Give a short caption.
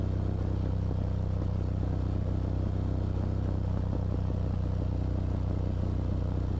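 Harley-Davidson Pan America's Revolution Max 1250 V-twin running steadily under way.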